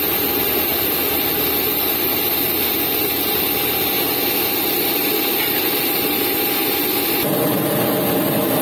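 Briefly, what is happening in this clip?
Steady whine and rumble of a parked Boeing 737's auxiliary power unit, mixed with the engines of airport ground vehicles running nearby.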